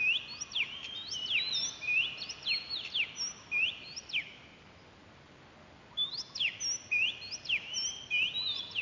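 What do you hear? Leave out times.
Oriental magpie-robin singing.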